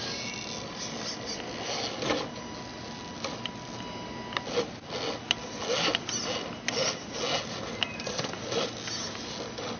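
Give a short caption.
Radio-controlled scale rock crawler working its way over rocks. Its small electric motor and gears whir in short spurts, while the tyres and chassis scrape and click irregularly against the stone.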